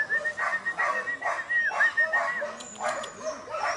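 Puppies yipping over and over, about three short yips a second, with a thin high whine held through the first half.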